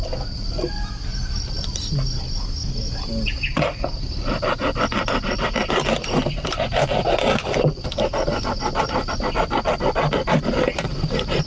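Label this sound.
knife cutting plastic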